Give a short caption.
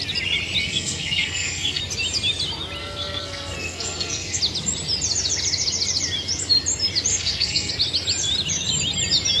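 Many birds chirping and trilling together.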